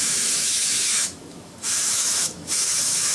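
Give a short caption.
Airbrush spraying paint on compressed air.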